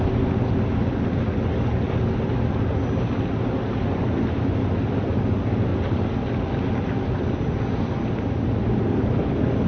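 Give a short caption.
Steady low drone of a large patrol ship's engines passing close by, over the hiss of its bow wash on the water.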